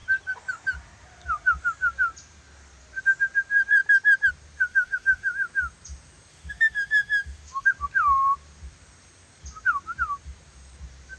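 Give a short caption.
Ornate lorikeet whistling in quick runs of short, clear notes, several notes to a run, with short pauses between runs.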